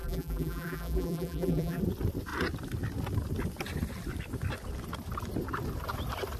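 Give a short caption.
A flock of mallards on a wooden dock, with occasional quacks and many small clicks of bills pecking at the boards, over a low rumble.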